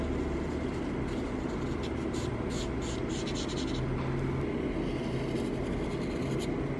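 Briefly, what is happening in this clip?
Fine-tipped marker stroking across watercolour paper: short scratchy strokes come and go over a steady low hum.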